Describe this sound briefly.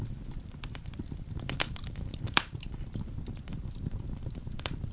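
Wood logs burning in a fireplace.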